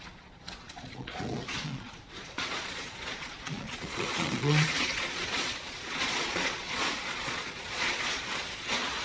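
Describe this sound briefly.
Cardboard boxes and packing pieces being handled: scattered knocks and bumps.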